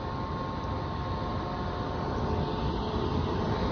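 Car wash blower dryers running: a steady roar with a whine at several pitches held over it. The filmer calls them the worst dryers he has ever heard and puts the noise down to no maintenance.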